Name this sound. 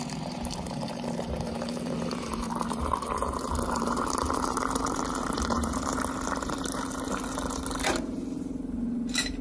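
water dispenser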